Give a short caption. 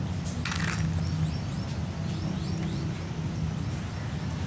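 Outdoor ambience by a pond: many small high chirps repeating throughout over a steady high tone and a low hum.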